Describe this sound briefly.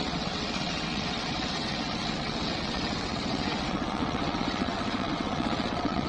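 Engine-driven homemade table circular sawmill running steadily, with its blade sawing a teak log.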